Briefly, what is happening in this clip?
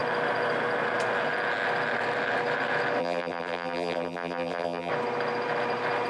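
Metal lathe running with a large twist drill fed from the tailstock into a workpiece in a four-jaw chuck: a steady motor and gear hum with a whine.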